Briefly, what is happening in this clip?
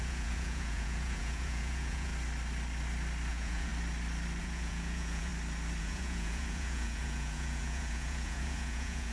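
Large band sawmill running steadily, its drive and band blade humming as the saw head feeds along a big spruce log to cut it, growing slightly fainter as the head moves away.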